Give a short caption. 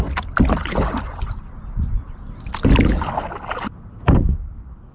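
Canoe paddle strokes.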